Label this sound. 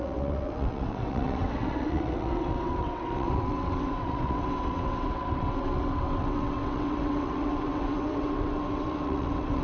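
electric motor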